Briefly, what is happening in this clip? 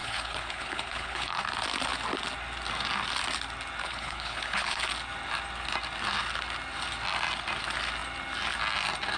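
Fendt 826 tractor running steadily, driving a vertical rotor stump grinder.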